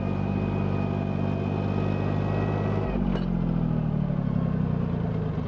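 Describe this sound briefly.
Three-cylinder diesel engine of an STS T204 compact tractor running steadily while pulling a plough through soil.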